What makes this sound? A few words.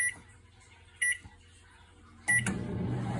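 microwave oven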